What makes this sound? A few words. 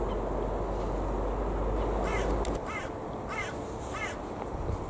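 crow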